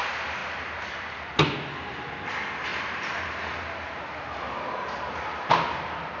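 Ice hockey play in an indoor rink: steady rink noise with two sharp cracks of stick and puck, about a second in and about five seconds in, each echoing briefly.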